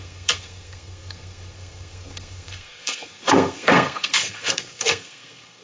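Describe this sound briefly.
A cabinet door and its knob being handled: a couple of light clicks.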